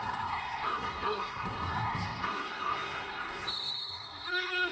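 A basketball dribbled on a wooden gym floor, under steady horn-like tones that start and stop every half second or so.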